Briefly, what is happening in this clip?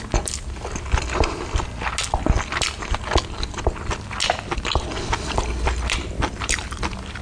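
Close-miked eating: mouth-full chewing and crunching of spicy Korean mixed noodles and boiled octopus, with many irregular sharp wet clicks and smacks.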